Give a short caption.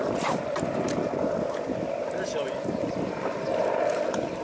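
Water lapping and splashing against the hull of a small open fishing boat, a steady rough wash.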